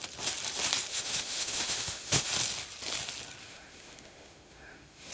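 Bubble wrap crinkling and crackling as it is handled to unwrap a small item, with one sharp crackle about two seconds in. It dies down briefly, then starts again near the end.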